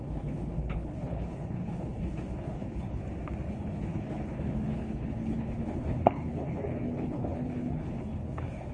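Steady low outdoor rumble with a few faint ticks and one sharp, loud pop about two-thirds of the way through: a tennis ball on a hard court, bounced or struck by the racket.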